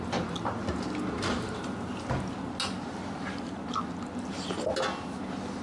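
Eating by hand from a metal plate: fingers mixing and scooping soft food, with chewing and a few sharp clicks and taps against the plate, the loudest about five seconds in.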